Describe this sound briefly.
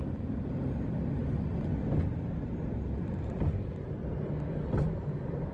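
Steady road and engine drone heard inside a car's cabin while driving at highway speed.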